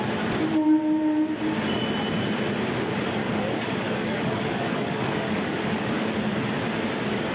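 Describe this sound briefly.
Steady running noise of a passenger train at a station platform, with a low hum throughout.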